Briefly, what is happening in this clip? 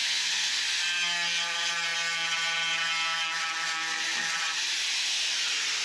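Angle grinder cutting rusted body steel out of a 1968 Mercury Cougar's rear window corner. Its whine dips in pitch as the disc bites into the metal.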